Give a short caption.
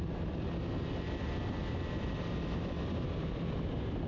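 Motorcycle engine running under way, heard with heavy wind rush over the microphone. The engine note rises slowly in pitch several times.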